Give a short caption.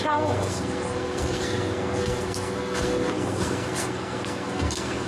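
Light knocks and taps of things being handled against wooden shelving, over a steady room hum, while shelves are wiped down with paper towels. A woman's voice murmurs a few short, wordless bits now and then.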